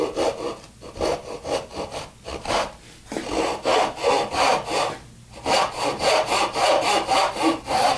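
Carcass saw, a hand backsaw, cutting down into a clamped hardwood board toward a marking-gauge line. The first strokes are short and uneven while the cut is started, then it settles into a steady back-and-forth rhythm about five and a half seconds in.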